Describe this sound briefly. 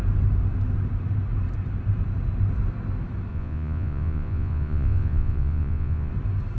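Steady low rumble of a car driving on an open road, heard from inside the vehicle: engine and tyre noise.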